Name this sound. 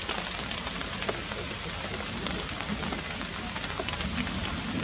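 water drips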